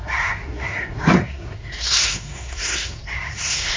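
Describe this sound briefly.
Broom sweeping a concrete road.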